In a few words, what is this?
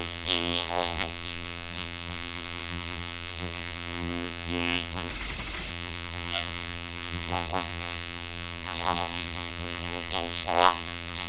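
puppy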